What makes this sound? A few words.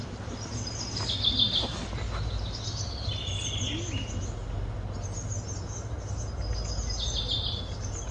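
bird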